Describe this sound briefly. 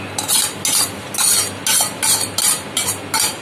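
Stainless steel spoon and vessels clinking and scraping against a steel bowl while cooked rice is mixed with lemon juice and fried tempering.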